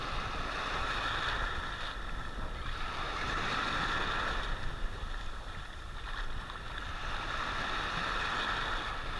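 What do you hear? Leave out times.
Small waves breaking and washing up a sandy beach.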